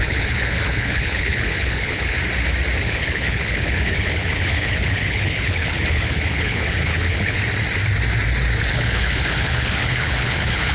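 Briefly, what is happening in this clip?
Small rock waterfall splashing steadily into a garden pond, an even rushing hiss, over a low rumble.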